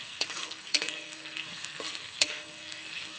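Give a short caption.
Sliced onions and green chillies sizzling in hot oil in a metal kadai, stirred with a steel ladle that clinks and rings against the pan.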